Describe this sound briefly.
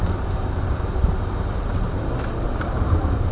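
Renault Clio 1.9 D's diesel engine under hard acceleration, heard from inside the cabin, its pitch rising again and again as it climbs through the revs and gear changes.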